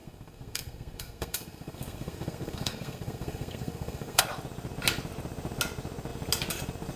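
A spatula stirring chunks of raw chicken, potatoes and carrots in a black saucepan, knocking against the pot every second or so, over a steady low rumble.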